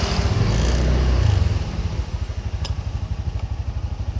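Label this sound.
motorcycle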